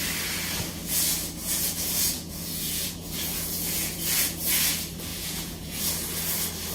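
A small child's hands swishing and rubbing through spilled white powder on a laminate floor: faint, irregular soft swishes, about one or two a second.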